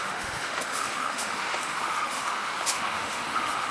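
A run on grass behind a running dog: a steady rushing noise of movement and air on the microphone, with a few faint light clicks.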